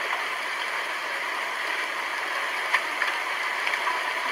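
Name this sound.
rain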